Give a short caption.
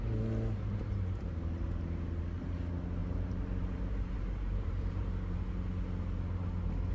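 Tofaş Doğan SLX with an aftermarket Varex exhaust, heard from inside the cabin while driving.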